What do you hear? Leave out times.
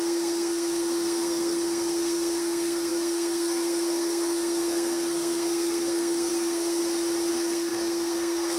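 Sandblasting cabinet at work: a steady single-pitched hum over a soft hiss of air and abrasive from the blast gun.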